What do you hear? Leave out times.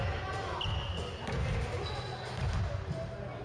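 A basketball bouncing on a wooden gym court during play, with players' voices calling out indistinctly throughout and a few brief high squeaks.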